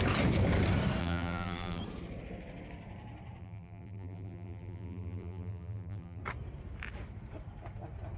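A loud burst of noise that dies away over about two seconds, then the low steady rumble of a car with a few sharp clicks.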